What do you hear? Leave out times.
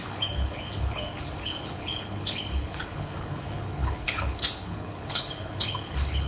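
Chopsticks and a spoon clicking and scraping against a ceramic rice bowl while eating, in many short, irregular clicks.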